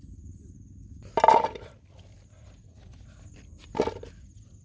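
Okra pods dropped into an empty aluminium cooking pot: two knocks on the metal, a louder one about one and a half seconds in and a smaller one about four seconds in.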